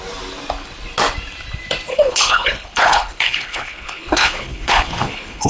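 Clear plastic food storage containers and their lime-green snap-on lids being handled, clacking and knocking against each other in a series of sharp, separate clicks, about eight or nine of them.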